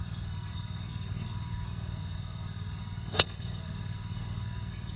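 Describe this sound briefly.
A golf driver striking a teed ball.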